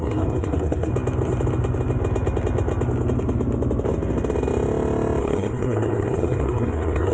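Two-stroke dirt bike engines running at low revs, with a fast, even pulsing. The pitch swells briefly about four seconds in, as if one bike is given a little throttle.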